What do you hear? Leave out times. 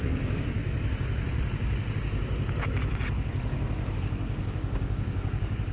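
Bristol Veloce 500's 471cc parallel-twin engine running at low road speed, heard from the rider's seat as a steady drone with no hard revving.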